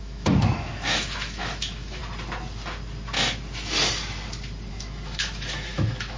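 A heavy wooden beam knocking and scraping against the timber framing as it is lifted into place overhead, with a few knocks about half a second in and a cluster near the end. Short puffs of hard breathing from the effort come in between.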